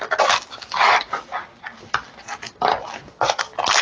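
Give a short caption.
Cardboard collector booster display box being handled and folded open, with the foil-wrapped booster packs inside rubbing against it: an irregular run of short scrapes, rustles and crinkles.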